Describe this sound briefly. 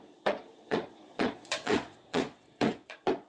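Cardboard shoebox being cut and broken open.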